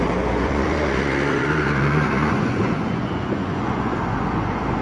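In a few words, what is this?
coach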